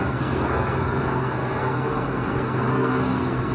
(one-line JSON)
{"title": "Rue Saint-Urbain, Montréal, QC, Canada - Quieter street, Heli and pigeons", "date": "2021-08-18 17:09:00", "description": "st Urbain St, Zoom MH-6 and Nw-410 Stereo XY", "latitude": "45.52", "longitude": "-73.59", "altitude": "67", "timezone": "America/Toronto"}